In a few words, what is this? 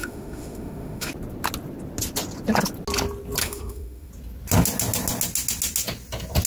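stove igniter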